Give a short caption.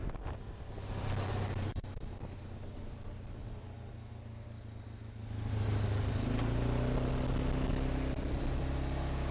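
Quad bike (ATV) engine running as it is ridden, revving up and easing off several times. Stretches of heavy wind rush on the microphone come and go over it.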